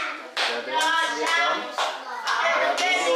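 A group of children's voices singing together while clapping hands in a steady rhythm, about two claps a second; the claps come in about half a second in.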